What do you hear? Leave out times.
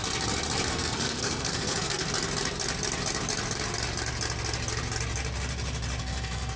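Supercharged engine of a 1963 Ford Galaxie, its blower sticking up through the hood, running loudly at idle.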